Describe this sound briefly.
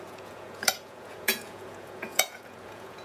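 Metal utensils clinking and scraping against a stainless steel mixing bowl as a cold pasta salad is tossed, in scattered sharp clinks at an uneven pace.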